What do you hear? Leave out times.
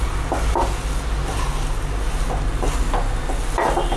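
Wooden spatula stirring and scraping cooked rava kichadi around a kadai, with scattered light knocks of the spatula against the pan.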